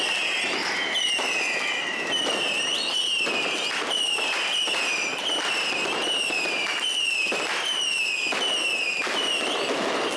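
Fireworks and firecrackers cracking and banging without a break in the street. Over them, a high tone falls in pitch and repeats about one and a half times a second, like an alarm.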